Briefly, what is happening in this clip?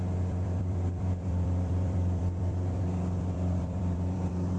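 Light aircraft's piston engine and propeller heard from inside the cockpit.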